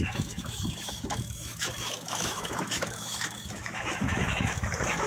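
Fishing reel clicking in quick, uneven runs of ratchet-like ticks while line is worked against a heavy fish on a bent rod.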